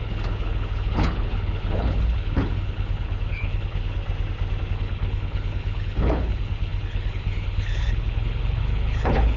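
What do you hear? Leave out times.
Tractor engine and rear mower running steadily while cutting grass.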